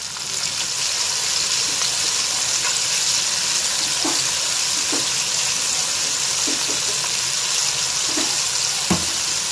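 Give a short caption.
Cornstarch-dredged chicken pieces deep-frying in hot oil in a wok: a steady sizzle with scattered small pops.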